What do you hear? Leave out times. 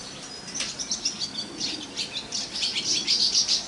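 Barn swallow twittering in three bursts of quick high chirps and warbles, with a few wing flutters.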